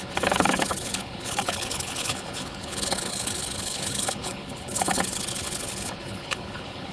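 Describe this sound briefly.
Abrasive scraping on a wooden knife handle worked by hand, in irregular strokes over a steady low hum.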